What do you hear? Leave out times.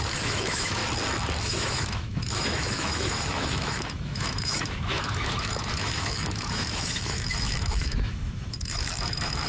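Drag of a Penn Battle III spinning reel clicking rapidly as a hooked fish pulls line off.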